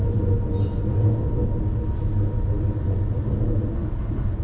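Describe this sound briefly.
Saphir Odoriko electric train running.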